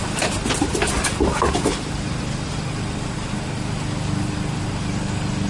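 A short flurry of light clicks and taps from dogs' claws and paws on wooden deck boards, the loudest tap about one and a half seconds in, over a steady low hum.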